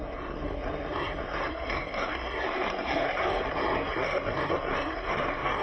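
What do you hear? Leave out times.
Drill press running with a tapered bit cutting into the inside of a hand-held 1-inch brass tube: steady motor whir with metal-on-metal rattle and grinding from the bit.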